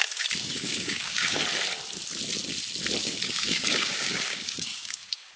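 Water trickling and pouring, with a low rumble of handling or wind on the microphone that stops shortly before the end.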